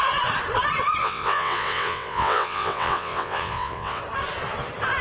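People laughing: many overlapping snickers and chuckles without a break.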